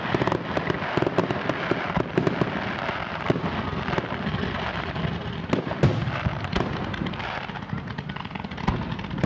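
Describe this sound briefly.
Fireworks display.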